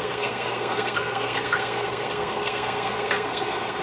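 Water trickling steadily in an aquarium, with a few small drip plinks, one about one and a half seconds in and another a little past three seconds, over a faint steady hum.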